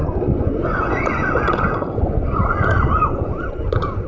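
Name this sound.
fishing reel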